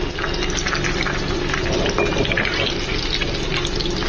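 Marinated soya chunks deep-frying in hot oil in a kadai: a steady sizzle with constant small crackles and pops.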